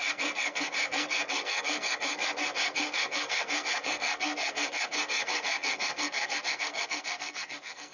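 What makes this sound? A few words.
hand saw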